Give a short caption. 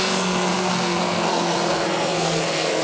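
Scania diesel engine of a modified pulling truck running flat out under full load, a loud steady drone as it drags the weight-transfer sled.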